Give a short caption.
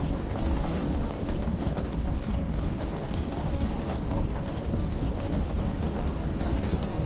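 A fishing boat's engine running steadily under way.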